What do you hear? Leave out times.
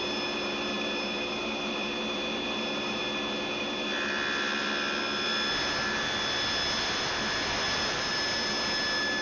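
Table saw switched on.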